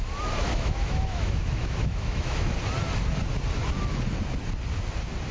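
Whitewater river rapids rushing, a steady dense noise of churning water as a raft goes through.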